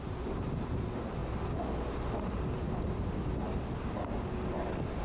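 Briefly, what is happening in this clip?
Steady wind rush and low rumble on a chest-mounted GoPro Hero 6 microphone while a mountain bike is ridden at speed.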